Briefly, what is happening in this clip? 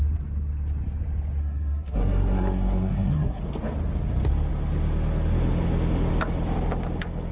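Narrowboat's diesel engine running steadily, a low hum with a deep throb.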